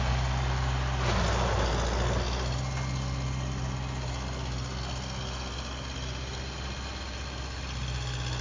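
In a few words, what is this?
tractor engine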